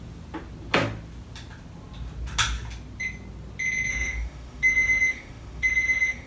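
Alarm clock beeping: groups of rapid high beeps about once a second, starting about halfway through. A couple of faint knocks come before it.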